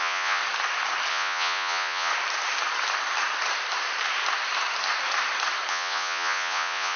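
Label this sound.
applause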